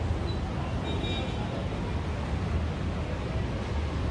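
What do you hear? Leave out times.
Steady low rumble of road traffic from vehicles in the lane beside the listener.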